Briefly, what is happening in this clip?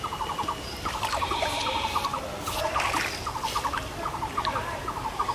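Outdoor ambience with an animal's repeated rattling call.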